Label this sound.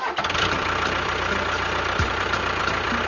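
motor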